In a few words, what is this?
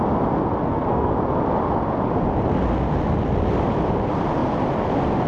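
wind noise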